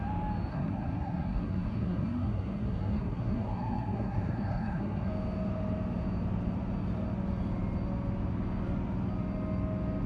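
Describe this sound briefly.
Intercity bus engine and road noise heard from inside the driver's cab while cruising on a highway: a steady low drone with a thin high whine above it.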